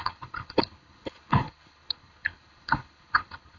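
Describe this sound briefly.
Computer keyboard being typed: faint keystroke clicks in short irregular runs, with pauses between them.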